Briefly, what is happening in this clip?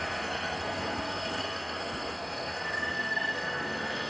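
Steel wheels squealing against the rail as a BNSF diesel locomotive and tank cars creep around a curve: a steady high-pitched squeal.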